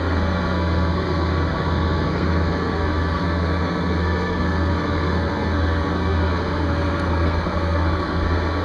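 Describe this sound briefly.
Steady low electrical hum with a faint even hiss, unchanging throughout.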